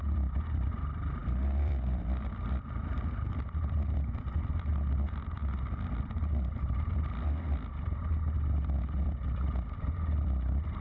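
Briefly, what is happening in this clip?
Off-road vehicle's engine running hard with the revs rising and falling as it rides a sand track, with heavy wind rumble on the handlebar-mounted microphone.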